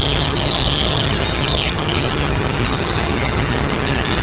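Small birds chirping on and off in short high calls, over a low steady hum.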